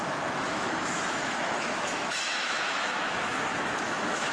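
Steady, loud din of an ice hockey game in an indoor rink, with players skating, and a few sharp clacks about one and a half to two and a half seconds in.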